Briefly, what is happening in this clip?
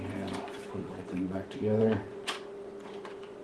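AA batteries snapped into a KX3 transceiver's battery holder and its plastic case handled and closed: a series of clicks and knocks.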